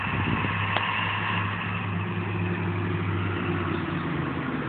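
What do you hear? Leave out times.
A school bus engine running as the bus approaches and drives past.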